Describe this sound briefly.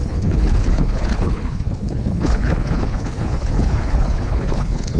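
Downhill mountain bike ridden fast on a dirt trail: steady wind rush on the microphone with tyre rumble, and frequent short rattles and clicks from the bike over the bumps.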